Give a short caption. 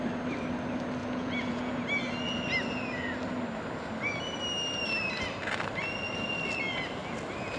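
River water running steadily over a shallow stony bed.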